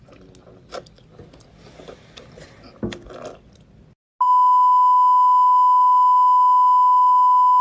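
Test-card beep: a single loud, steady, high-pitched tone, the kind that goes with TV colour bars. It starts about halfway in, holds for about four seconds and cuts off suddenly. Before it, faint clicking and chewing from someone eating raw shellfish.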